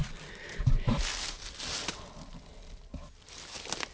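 Rustling and crinkling of a poncho-tarp's fabric and dry oak leaves as the shelter is handled and stepped around, with a couple of sharp clicks at the very start. The scratchy noise is loudest for the first two seconds, then fades to a faint rustle.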